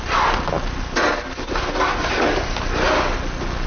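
A metal tin box knocked and clattered about on a high-chair tray, a few scattered knocks with one sharp loud knock about a second in.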